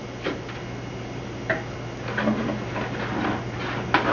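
A few light clicks and knocks, then uneven small handling noises, as a sink's P-trap drain is taken apart and handled over a bucket.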